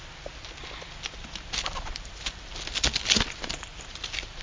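Grey squirrel scampering over dry leaf litter close to the microphone: quick light rustles and patters that thicken through the middle, with a few dull knocks about three seconds in as it reaches the camera.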